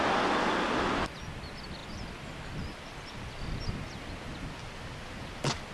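A steady rushing noise that cuts off abruptly about a second in, then quiet outdoor ambience with faint bird chirps and one sharp click near the end.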